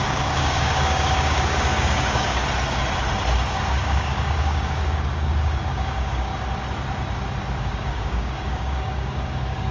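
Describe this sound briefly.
A heavy diesel engine idling steadily with a low hum.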